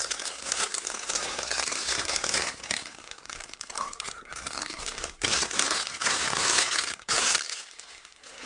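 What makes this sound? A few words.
wrapping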